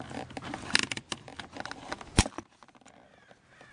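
Hand rivet gun being worked on a pop rivet through the plastic front lip: a run of small metallic clicks and knocks, then one sharp snap a little over two seconds in.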